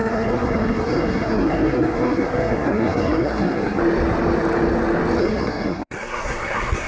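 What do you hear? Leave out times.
Ride noise from an electric mountain bike on a dirt track: wind buffeting the action camera's microphone over the rumble of knobbly tyres rolling on dirt and gravel.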